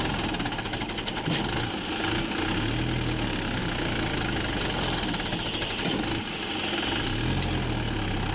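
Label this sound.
tractor engine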